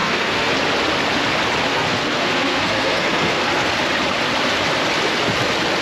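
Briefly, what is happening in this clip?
The Radovna river rushing steadily through the gorge.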